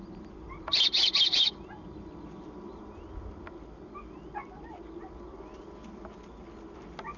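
Dog whistle blown in a quick run of about four loud, high-pitched pips about half a second in. Faint bird chirps come and go over a steady low hum.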